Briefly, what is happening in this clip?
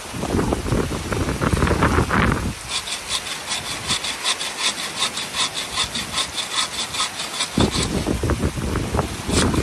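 Dry branches being handled on the ground.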